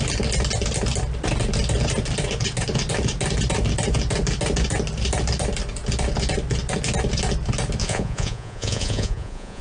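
Rapid typing on a computer keyboard: a fast, steady run of key clicks that thins out near the end, over a low hum.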